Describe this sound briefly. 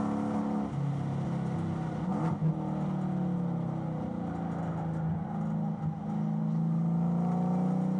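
Chevrolet Corvette V8 race engine heard from inside the car at high revs. Its pitch rises and falls through the corners, with brief dips as the driver lifts and downshifts from fourth to third gear.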